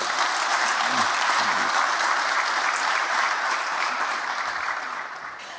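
Audience applauding; the clapping dies away over the last couple of seconds.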